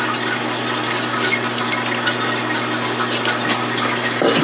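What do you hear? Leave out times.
Small clicks and taps of hands, a basting brush and a bowl working bacon strips on metal baking trays and a wire rack, over a steady low hum.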